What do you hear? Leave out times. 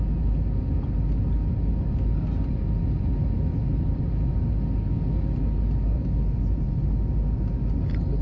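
Airbus A320 cabin noise during the climb after takeoff: the jet engines and rushing air make a loud, steady low rumble, with a thin steady whine above it.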